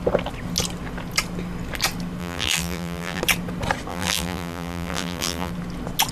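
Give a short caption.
Close-miked mouth sounds of a person eating spaghetti.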